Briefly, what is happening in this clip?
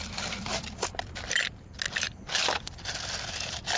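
Scattered clicks, scrapes and rustles of things being handled.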